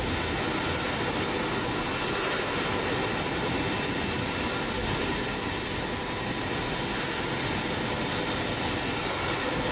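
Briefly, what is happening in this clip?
Automatic bottle labeling machine and its conveyor running: a steady, even mechanical noise with a few faint thin whining tones.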